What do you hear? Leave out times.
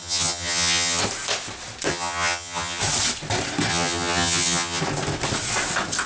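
Box cutter slicing through packing tape and cardboard along the seam of a cardboard box, irregular scratchy rasps broken by sharp clicks and knocks as the box is handled.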